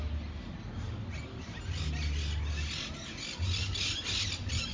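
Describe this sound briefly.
Birds squawking and chattering in the trees, many short harsh calls in quick succession, over patches of low rumble.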